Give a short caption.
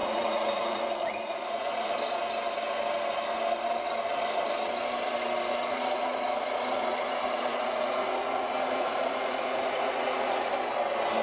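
Hydraulic pump of a working RC Volvo L250G wheel loader model running steadily, a mechanical whine with a lower hum beneath, as the loader works its boom and forks.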